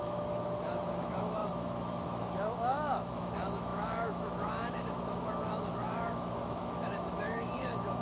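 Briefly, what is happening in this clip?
Automatic tunnel car wash equipment running an empty test cycle: a steady machinery hum made of several held tones from pumps and motors, over the hiss of water spray.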